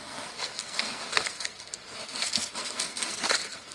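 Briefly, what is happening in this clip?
Wet concrete sliding and slopping out of a tipped plastic bucket into a wooden form.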